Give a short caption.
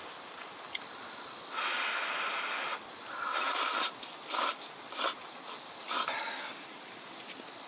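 A person slurping broth-soaked ramen noodles in two rounds.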